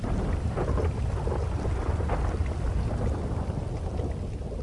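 A long rolling thunder rumble over rain, swelling in the first second and slowly fading.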